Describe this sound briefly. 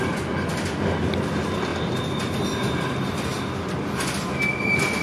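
Tram running on street rails, heard from inside the car: a steady rumble of wheels on the track, with high-pitched wheel squeal coming and going several times as it rounds curves.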